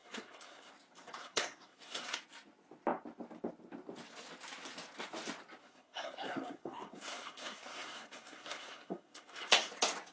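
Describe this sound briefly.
Large sheets of crinkled paper rustling and crackling irregularly as they are handled, pressed and wrapped around a frame to shape fake rock.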